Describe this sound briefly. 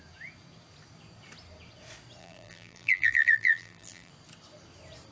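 A caged kaso-kaso songbird calling.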